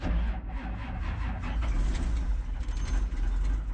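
Wheel loader's diesel engine being cranked over on a cold start, a heavy rough rumble, struggling to start on batteries the operator calls low at 27 volts.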